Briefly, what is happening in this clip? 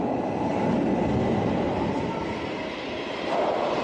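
Loud, steady rumbling noise with a whining tone that slowly rises and later falls.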